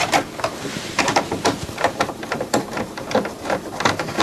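A screwdriver and fingers working inside an opened CD player's chassis: irregular light clicks and ticks of tool and hands on plastic and metal parts.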